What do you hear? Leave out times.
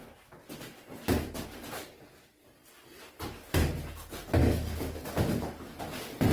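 Thuds and slaps of boxing sparring: gloved punches landing and feet stepping on the ring mat.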